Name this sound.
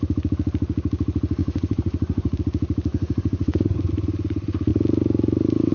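motorcycle engine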